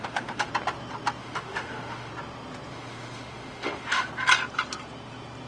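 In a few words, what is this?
hand tool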